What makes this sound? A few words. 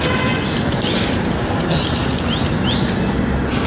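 animal calls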